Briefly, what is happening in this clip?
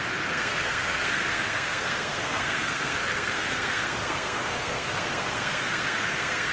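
Steady rush of wind noise from a car driving along the road.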